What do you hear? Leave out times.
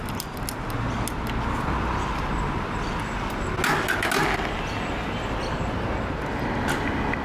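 Outdoor street sound with road traffic: a steady wash of passing cars.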